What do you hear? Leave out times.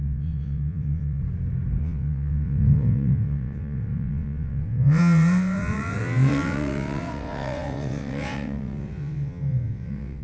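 Car engines running steadily.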